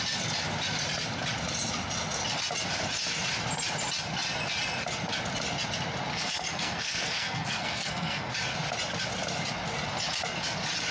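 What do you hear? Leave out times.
Long freight train of Network Rail bogie box wagons rolling past close by, a steady rumble and clatter of wagon wheels on the rails.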